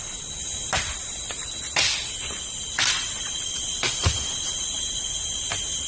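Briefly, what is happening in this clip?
Machete chopping wooden poles.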